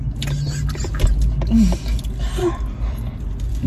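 Chewing and mouth noises of someone eating a slice of pizza: small wet clicks, with a couple of brief hummed voice sounds, over a low steady rumble.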